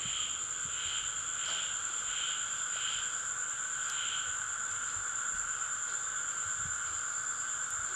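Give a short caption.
Night insects.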